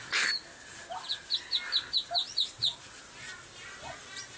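Muscovy ducklings peeping: a quick run of about nine short, high peeps, roughly five a second, then a few fainter calls. A brief loud, noisy burst comes about half a second in, before the peeps.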